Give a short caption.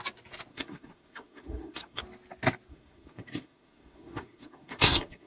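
Handling noise as a multimeter and its probes are set up on a TV power-supply circuit board: scattered light clicks and taps.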